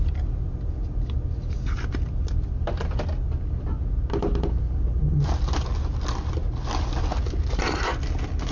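Trading cards and their packaging being handled: scattered light clicks and taps, then rustling and crinkling of plastic or foil wrappers from about five and a half seconds in, over a steady low hum.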